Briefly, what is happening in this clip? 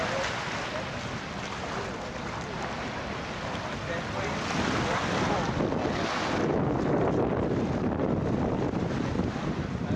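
Small waves washing in on a sandy beach, mixed with wind buffeting the microphone.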